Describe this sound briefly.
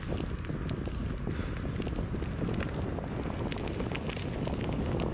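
Wind rushing over the microphone of a bicycle riding fast along a paved road, with a steady low rumble from the ride.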